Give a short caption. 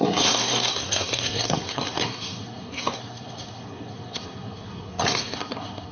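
Cardboard box and plastic packaging being handled and opened by hand.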